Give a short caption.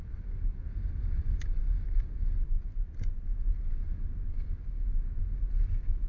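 Skiing downhill: a steady rumble of wind buffeting the camera's microphone over the hiss and scrape of skis on snow, with a few sharp knocks.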